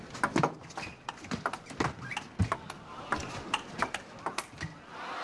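Table tennis rally: the celluloid ball clicking sharply off the paddles and the table in quick exchanges. A short swell of crowd noise follows near the end as the point is won.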